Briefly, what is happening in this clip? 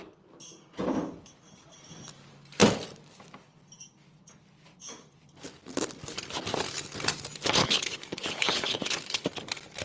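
Takeaway sushi packaging and tableware being handled at a table: rustling with sharp knocks and clinks.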